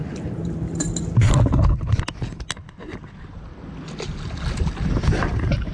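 Knocks and rubbing from a handheld camera being picked up and moved, the loudest a heavy bump about one and a half seconds in, then water sloshing against jetty rocks, building up toward the end with small clicks.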